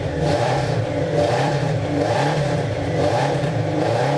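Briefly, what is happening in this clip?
Newly installed Riley 12/4 four-cylinder engine running, blipped by hand at the throttle.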